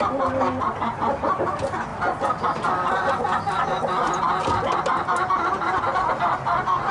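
Young chickens clucking, a dense run of short overlapping calls.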